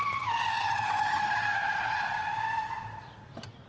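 Car tyres screeching in a skid, one long squeal that falls slightly in pitch and dies away after about three seconds, followed by a short click.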